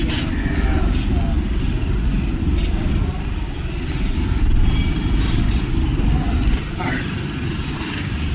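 Outdoor background of a group of people walking: scattered, indistinct voices over a steady low rumble, with a brief louder noise about halfway through.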